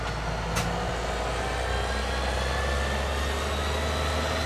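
A Claas Jaguar self-propelled forage harvester (corn chopper) driving past with its diesel engine running. A steady low engine hum sits under a high whine that rises slowly in pitch, and the sound grows a little louder as the machine comes closer.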